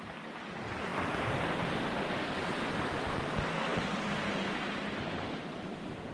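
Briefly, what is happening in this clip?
Sea waves washing onto the shore, the rush of water rising and easing in three long surges.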